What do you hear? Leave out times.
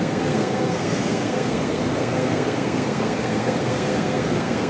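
Idling diesel coach buses with their engines and air-conditioning units running: a steady, even drone with a faint steady whine on top.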